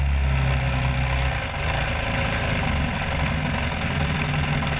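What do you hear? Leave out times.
An engine running steadily, a low hum whose pitch shifts a few times.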